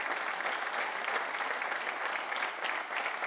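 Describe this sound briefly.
Audience applauding, steady clapping from a crowd of people.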